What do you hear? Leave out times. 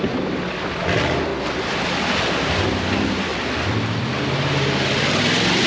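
Jeep Grand Cherokee ZJ's 5.2-litre V8 revving under load while it pushes through water.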